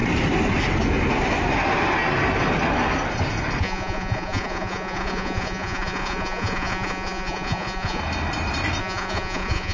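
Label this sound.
freight train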